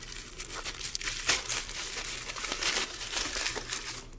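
Thin clear plastic packaging bag being torn open and crinkled by hand, an irregular run of crackles and rustles.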